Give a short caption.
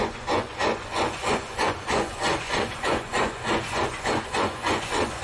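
LMS Fowler 4F 0-6-0 steam locomotive 44422 pulling away from a standstill.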